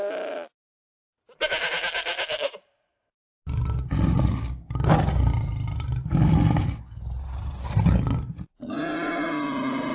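Animal calls one after another. A sheep bleats twice, the second bleat wavering. Then a tiger roars several times, deep and loud, for about five seconds. A long drawn-out pig call comes near the end.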